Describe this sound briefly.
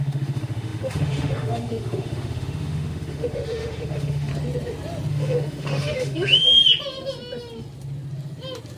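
Background chatter of people and children's voices.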